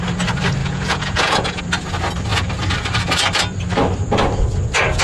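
Irregular knocks, clicks and rustling from fan-motor wires and conduit being pulled and handled against a heat pump's outdoor unit, a handful of sharper knocks among them.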